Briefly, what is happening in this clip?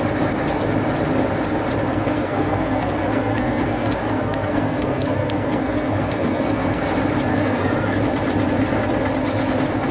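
Metal lathe running steadily while a drill bit in the tailstock chuck is fed into the centre of a spinning cast wheel, drilling the axle hole. A steady machine hum carries many small sharp ticks.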